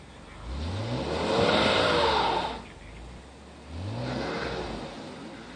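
A car stuck in deep snow, its engine revving twice as the driver tries to get out, with the wheels spinning and whining in the snow. The first rev comes about a second in and lasts about two seconds; the second comes about four seconds in and is shorter. The engine pitch climbs at the start of each.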